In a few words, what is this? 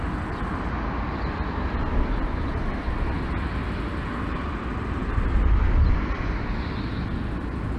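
jet engine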